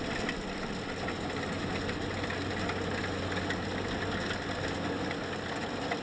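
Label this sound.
combine harvester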